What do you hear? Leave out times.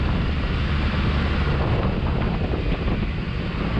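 Mahindra Arjun 555 tractor's diesel engine running steadily at full throttle while driving on the road, heard close up from the seat beside the driver.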